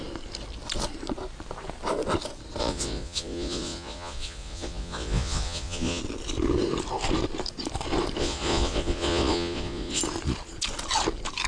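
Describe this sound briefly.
Freezer frost being chewed close to a clip-on microphone: dense, irregular crunching and crackling.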